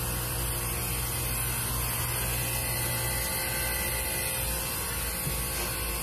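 Manitowoc Indigo series ice machine running steadily in its ice-making cycle, a continuous machine hum with a low drone. Part of the low hum eases off about halfway through. The machine is working normally after its control board was replaced.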